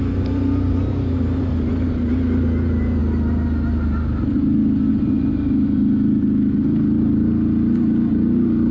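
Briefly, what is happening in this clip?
CFMOTO 520 ATV's single-cylinder engine running steadily while riding. The engine note rises and falls with the throttle.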